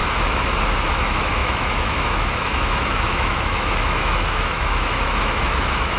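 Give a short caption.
Eurocopter AS350 B3e helicopter in flight: its Turbomeca Arriel 2D turboshaft and rotor run steadily, giving a high, even whine over a continuous rushing noise.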